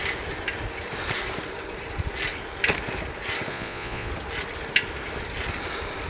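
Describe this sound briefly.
Riding noise from a bicycle on a paved road: a steady rush of tyres and moving air, with scattered sharp clicks and rattles.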